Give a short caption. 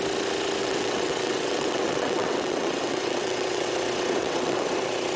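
1972 Rupp Roadster minibike's single-cylinder Tecumseh engine running at a steady cruising speed, its pitch holding nearly constant.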